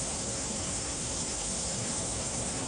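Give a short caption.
River water rushing steadily over a shallow rocky cascade.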